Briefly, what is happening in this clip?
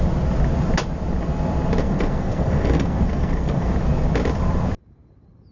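Steady rush of air around a glider's cockpit in flight, a loud low rumble with occasional light clicks and knocks.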